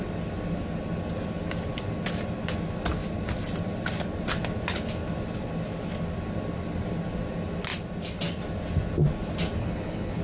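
Tarot cards being shuffled and handled: scattered light card clicks and snaps, a sharper snap about seven and a half seconds in and a thump about a second later.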